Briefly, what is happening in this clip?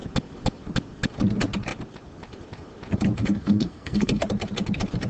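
Computer keyboard typing in quick runs of keystrokes.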